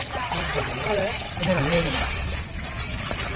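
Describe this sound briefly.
Muddy water trickling and sloshing as hands and metal bowls scoop through shallow mud, under the scattered chatter of men's voices.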